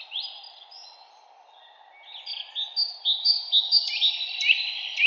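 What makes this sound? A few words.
songbird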